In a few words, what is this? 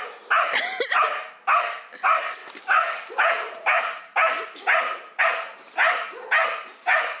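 dog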